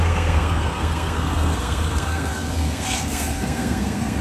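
Low engine rumble of a nearby motor vehicle, fading gradually as it moves off.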